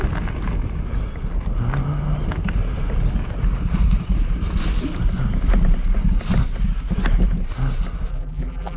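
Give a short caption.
Mountain bike ridden along a dirt singletrack: wind rumbling on the microphone, tyres rolling over dirt and leaf litter, and the bike knocking and rattling over bumps throughout.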